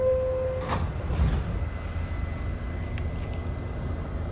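An R68A subway car's descending two-note door chime, then its sliding doors shutting with a knock about a second in, followed by the steady low rumble of the car as the train pulls out.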